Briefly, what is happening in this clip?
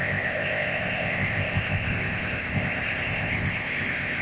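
Four-wheel farm tractor engine running steadily while it tills a wet, muddy field.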